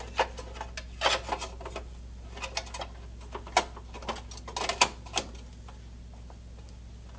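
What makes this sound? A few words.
computer case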